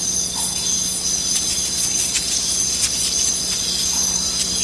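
Steady high-pitched chirring of an insect chorus, unbroken, with a faint low hum underneath.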